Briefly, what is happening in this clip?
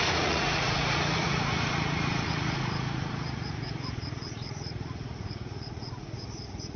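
Boeing 777-300ER's GE90 jet engines passing low on landing approach.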